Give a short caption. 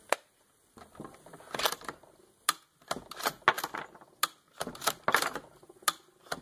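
Remington 700 bolt-action being worked repeatedly to cycle dummy rounds through a Magpul detachable box magazine: a string of sharp metallic clicks and clacks as the bolt opens, draws back and closes, with ejected rounds dropping onto the wooden bench.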